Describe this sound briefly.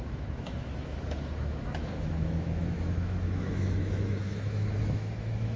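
City traffic noise at a busy intersection.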